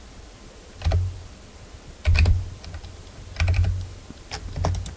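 Computer keyboard keys tapped in four short clusters of a few strokes each, roughly a second apart, as numbers are typed in.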